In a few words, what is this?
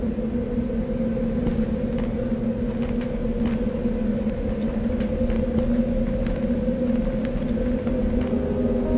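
rumble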